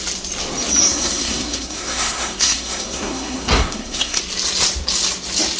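Plastic Amazon padded mailer rustling and crinkling in the hands as fingers pick and pull at its sealed flap, with a louder handling bump a little past halfway.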